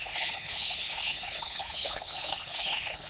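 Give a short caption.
A flock of common starlings chattering.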